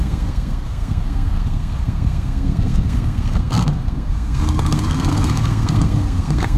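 A car engine running, with wind buffeting the microphone.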